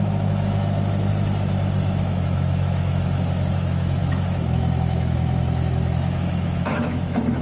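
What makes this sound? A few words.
backhoe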